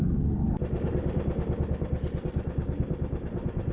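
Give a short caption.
Small boat engine running.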